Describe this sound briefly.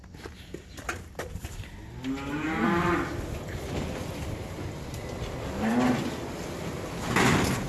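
Black Angus cattle mooing in the barn.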